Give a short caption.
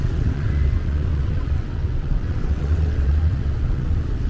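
Steady street traffic: vehicles running and passing in a continuous low rumble, with no single event standing out.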